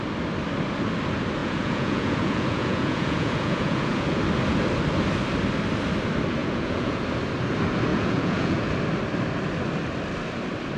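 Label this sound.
ocean waves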